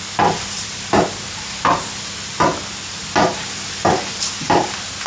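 Tennis ball bounced up repeatedly off the strings of a tennis racket in keep-ups: light, even taps about every three-quarters of a second, around nine in all.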